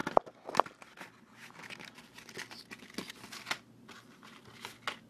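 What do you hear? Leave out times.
Small cardboard box and clear plastic tray being opened and handled by hand: scattered clicks, taps and crinkles of the packaging.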